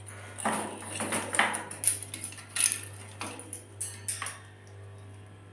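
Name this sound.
birdcage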